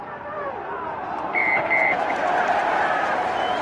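Rugby referee's whistle blown in two short blasts about one and a half seconds in, signalling a penalty for a crooked scrum feed. Stadium crowd noise swells around the whistle.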